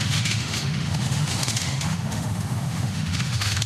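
Two-man bobsleigh sliding down the ice channel at high speed: a steady low rumble of the steel runners on the ice with a hiss above it.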